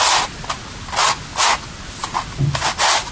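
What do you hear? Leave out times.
Plastic pieces of a large 3D-printed twisty puzzle scraping and clicking as its faces are turned by hand: about seven short turning sounds, several of them in quick pairs.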